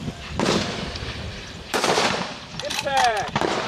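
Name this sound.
rifle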